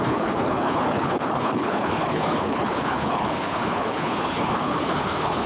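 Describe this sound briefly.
Ocean waves breaking on the shore in a steady rush.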